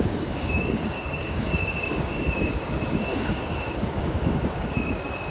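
Steel train wheels squealing on rails: a high, thin squeal that comes and goes over a steady low rumble.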